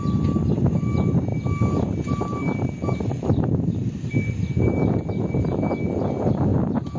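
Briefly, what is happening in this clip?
Linde electric reach truck's warning beeper sounding in a steady run of short beeps while the truck moves.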